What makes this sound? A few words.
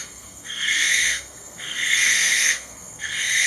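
barn owl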